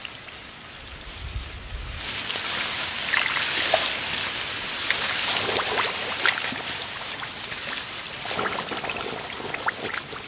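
Water pouring and trickling, with small splashes and drips; it starts about two seconds in and swells twice.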